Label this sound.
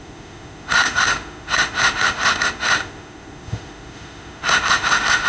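airsoft gun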